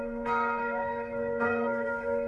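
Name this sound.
church bell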